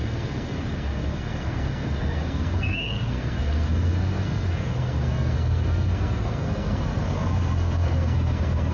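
Road traffic as police cars and motorcycle outriders drive past: a steady low engine hum over road noise that swells twice, with a brief high chirp about two and a half seconds in. No siren wail is heard.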